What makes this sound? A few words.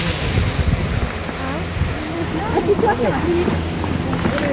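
skis on snow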